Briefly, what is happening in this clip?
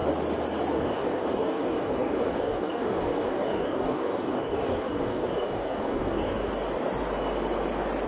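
Shallow rocky stream rushing and splashing over boulders in small cascades.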